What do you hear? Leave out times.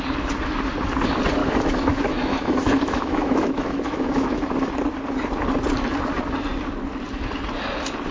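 Specialized Turbo Levo e-mountain bike rolling downhill on a rough dirt and stony singletrack: tyres on the ground and the bike rattling, with many small clicks and a steady buzz throughout.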